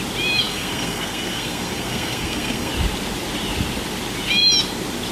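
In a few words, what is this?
bird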